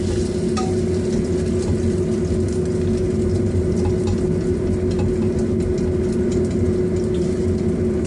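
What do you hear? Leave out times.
Spring rolls (lumpia shanghai) deep-frying in a pot of hot oil, bubbling and crackling steadily, with a spatula scraping and stirring diced meat in a wok. A steady hum runs underneath.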